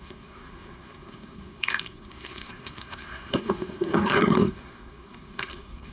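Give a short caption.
Cardstock pieces being handled and moved on a craft mat.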